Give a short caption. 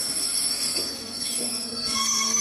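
ED9M electric multiple unit at a station: first a thin, steady high-pitched squeal as it comes in.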